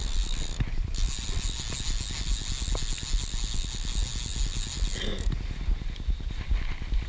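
Fly reel's click-and-pawl drag ratcheting rapidly as a hooked fish pulls line off the reel, the run changing about five seconds in. A low rumble of wind on the microphone lies under it.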